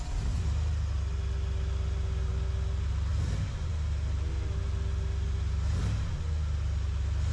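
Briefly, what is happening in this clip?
A 1966 Corvette's 427 big-block V8 starting and running at a steady idle, with a few short blips of the throttle.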